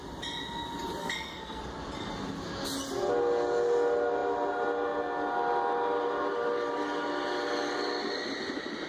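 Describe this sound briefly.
Amtrak passenger train passing close by with its locomotive horn sounding.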